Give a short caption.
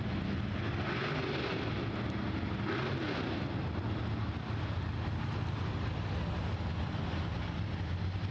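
Drag-racing Chevrolet Nova V8s idling loudly and steadily at the starting line.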